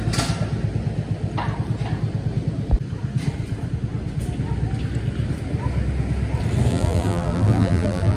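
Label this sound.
engine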